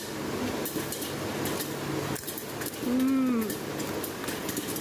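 Crackling, rustling handling noise from a phone held right up against a child's face, over a steady low hum. About three seconds in, a short hum or 'mmm' from the child rises and falls in pitch.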